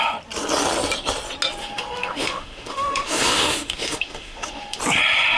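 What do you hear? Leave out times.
Eating from bowls: chopsticks and bowls clinking, with wet slurps of noodle soup coming in short repeated bursts.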